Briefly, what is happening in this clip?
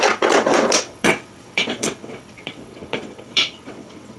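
Hands setting up a small paludarium.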